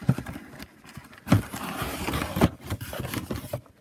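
Boxed Funko Pop figures being pulled out of a cardboard shipping carton: three dull cardboard knocks a little over a second apart, the middle one loudest, with scraping and rustling of the boxes against each other and the carton.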